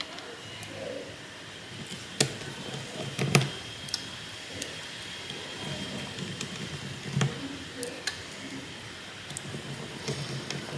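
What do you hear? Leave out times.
A small screwdriver driving the little screws back into a Samsung Galaxy A73 5G's frame: scattered light clicks and taps of the tool and screws.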